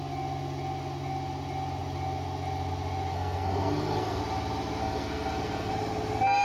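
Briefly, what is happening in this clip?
JR Hokkaido H100-series diesel-electric railcar pulling away, its diesel engine running up in steps.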